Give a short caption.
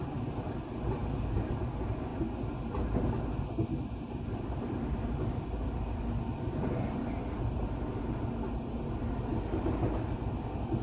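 Eidan (Tokyo Metro) 8000 series electric commuter train running between stations, heard from inside the car: a steady rumble of wheels on rail and running noise.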